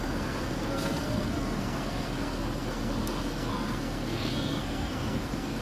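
Decorated electric flower trams rolling slowly along street rails: a steady low rumble with a few faint clicks.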